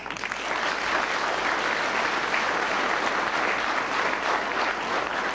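An audience applauding, breaking out all at once and holding steady.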